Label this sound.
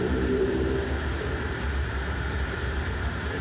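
turboprop engine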